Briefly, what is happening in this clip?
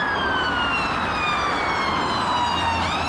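Ambulance siren wailing in two slow rise-and-fall cycles, jumping back up in pitch between them, over a low rumble.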